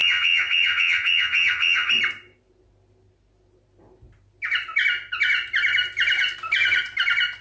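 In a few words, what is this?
cockatiel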